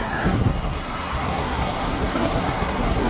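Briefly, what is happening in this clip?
Ocean surf washing onto a sandy beach, with wind buffeting the microphone in uneven gusts.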